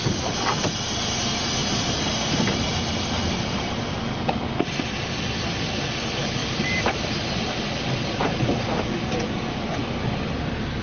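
Compressed air hissing from a Karosa C954E bus's pneumatic door gear at a stop, over the idling engine. The hiss is loud for about four seconds, then continues more softly until near the end, with a couple of sharp clicks in between.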